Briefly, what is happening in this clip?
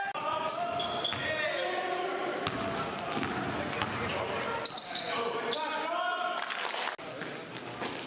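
Men's voices calling out in a gymnasium, with a basketball bouncing on the court floor.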